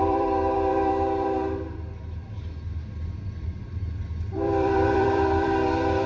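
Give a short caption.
CSX diesel freight locomotive's air horn sounding the grade-crossing signal.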